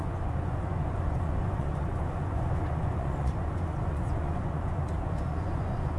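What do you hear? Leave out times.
Jet airliner cabin noise: the steady, deep rumble of engines and airflow heard from inside the passenger cabin.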